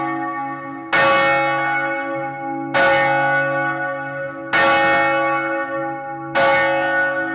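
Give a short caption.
Large swinging church bell tuned to C♯3, the biggest of a ring of nine, rung 'a distesa' with a falling clapper.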